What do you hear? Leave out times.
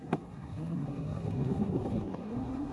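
Pit bike engine pulling away.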